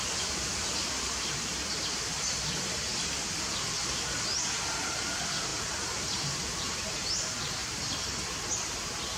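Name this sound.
bird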